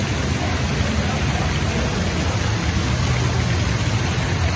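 Water pouring steadily down an artificial rock waterfall, a constant even splashing.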